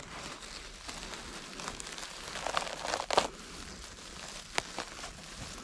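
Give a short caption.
Grass and dry leaves rustling and crackling as a hand parts them around a mushroom and pulls it out of the ground. A few sharp crackles stand out.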